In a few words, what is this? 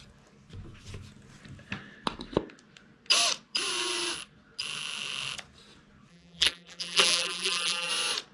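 cordless drill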